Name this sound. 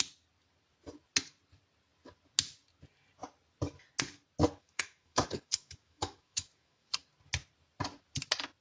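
plastic model kit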